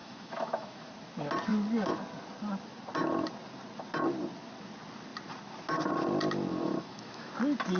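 Manual hydraulic log splitter worked by hand: a series of sharp metallic clicks and clinks from the pump levers, about one a second with a gap in the middle, as the ram pushes into an already split log.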